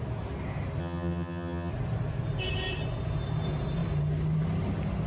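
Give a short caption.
Road traffic running steadily.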